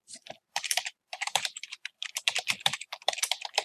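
Typing on a computer keyboard: a quick, uneven run of key presses that starts about a third of a second in and goes on for some three and a half seconds.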